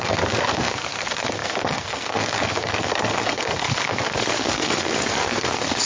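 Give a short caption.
Heavy, persistent rain falling steadily, a dense patter of countless drops.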